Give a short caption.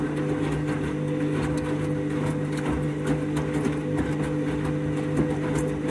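Candy front-loading washing machine tumbling its drum during a rinse: a steady motor hum with water and laundry sloshing and clicking inside.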